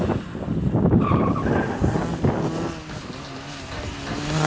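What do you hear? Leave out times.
ZAZ Tavria hatchback with a 1.6 engine, on slick tyres, driven hard through an autoslalom: the engine revs climb and drop again and again as it accelerates and brakes between the cones, with tyres squealing in several of the turns.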